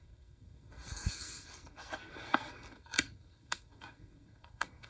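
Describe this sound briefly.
A page of a large hardcover picture book being turned by hand: faint paper rustling and sliding, with a string of sharp little ticks and taps as the stiff page is handled.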